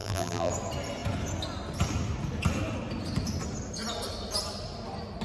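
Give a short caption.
A basketball bouncing on a wooden gym floor during play, echoing in a large hall, with indistinct calls from players.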